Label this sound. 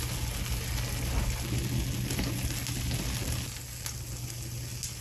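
frying food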